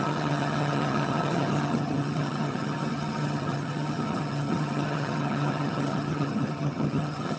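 Driving noise heard from inside a car's cabin: a steady road and tyre rumble with the engine running under it.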